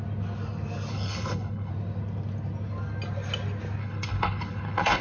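Noodles being slurped off a fork and eaten, with a burst of hiss about a second in, over a steady low hum. Two sharp knocks near the end, the second louder.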